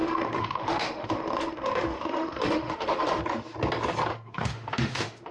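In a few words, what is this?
die-cutting machine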